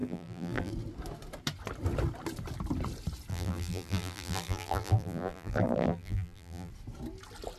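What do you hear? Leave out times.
Water sloshing and pouring as rice is rinsed by hand in a metal bowl.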